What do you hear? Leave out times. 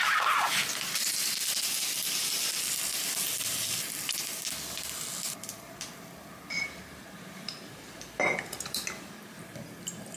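Home cooking sounds: food frying in oil in a pan, with a run of sharp clicks and clatters from utensils and dishes.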